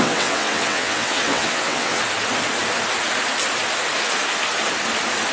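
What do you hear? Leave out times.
Steady rain falling on dense foliage, an even hiss of drops on leaves.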